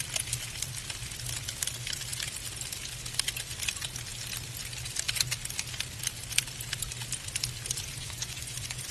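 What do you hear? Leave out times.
Falling snow: a dense, even patter of tiny ticks as the flakes land, over a faint steady low hum.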